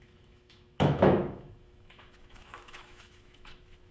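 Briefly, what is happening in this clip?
Scattered clunks and knocks of hands working the water pump and fan pulley on a Farmall Super M engine block.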